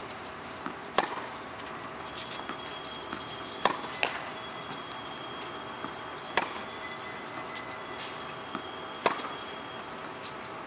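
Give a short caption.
Tennis rally.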